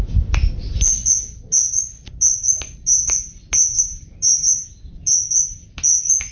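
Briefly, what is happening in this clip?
Long-tailed shrike (cendet) singing. It opens with a fast, harsh chattering run and a few scratchy calls.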